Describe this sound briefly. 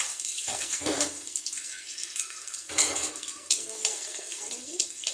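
Chopped ginger dropped into hot oil in a kadai, sizzling loudly as the tadka starts.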